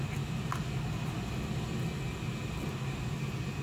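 Steady low background rumble, with one small click a little under a second in as the small LiPo battery and plastic chassis parts are handled.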